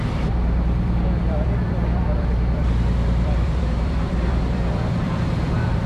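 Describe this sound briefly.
Tender boat's engine running steadily under way with a low, even drone.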